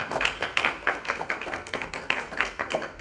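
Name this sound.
applause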